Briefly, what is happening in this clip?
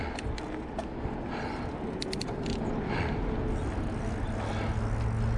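Wind rushing over a bicycle-mounted action camera while riding beside road traffic.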